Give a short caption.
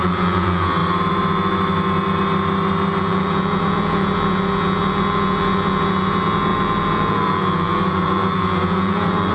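DJI Phantom quadcopter's motors and propellers whining steadily in flight, heard close up from a camera mounted on the drone. The pitch drifts a little as the motors change speed.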